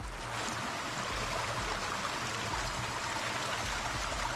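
Shallow water running steadily over an algae-covered concrete surface, an even rushing sound, as feet in sandals wade through it.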